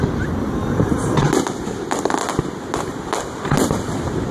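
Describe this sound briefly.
Aerial firework shells bursting in an irregular series of sharp booms, sometimes two or three in quick succession.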